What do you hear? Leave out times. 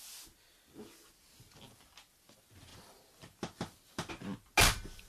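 Hinged storage lid of an ambulance bench seat being lowered and shut.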